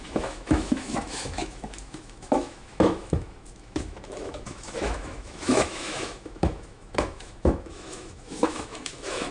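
Cardboard boxes being handled: irregular knocks, taps and rustles as sealed trading-card boxes are lifted out of a cardboard shipping carton, with a longer scrape of cardboard about five seconds in.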